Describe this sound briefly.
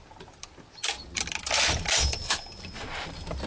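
Metallic clicks and clacks of an FN FAL (Lithgow L1A1) rifle being handled as its magazine is fitted.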